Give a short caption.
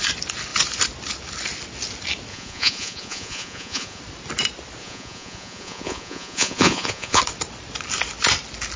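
Glossy glitter slime squeezed and stretched by hand, making scattered sticky clicks and small pops in clusters with quiet stretches between.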